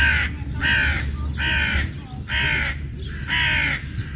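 A crow cawing five times in a steady series, about one harsh, drawn-out caw a second, over a low background rumble.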